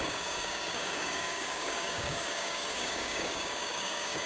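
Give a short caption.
Roomba robot vacuum running steadily, heard up close from a camera riding on top of it, with a few low thuds here and there.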